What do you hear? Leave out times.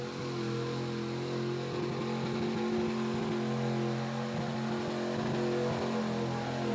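Mud-bog pickup truck's engine revving hard under load as its tires churn through deep mud.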